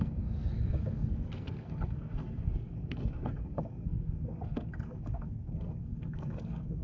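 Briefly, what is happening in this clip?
Wind buffeting the microphone over small waves lapping at the boat hull, a steady low rumble. Scattered light clicks and knocks run through it.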